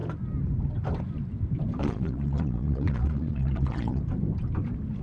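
Wind buffeting the microphone with a steady low rumble, and small waves lapping and slapping against the side of a small boat's hull in short irregular splashes.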